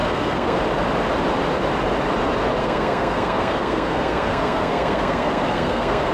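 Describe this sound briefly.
Steady, even rushing noise with no distinct sounds standing out.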